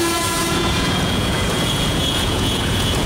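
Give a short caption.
Loud, steady rumble of heavy vehicle traffic close by.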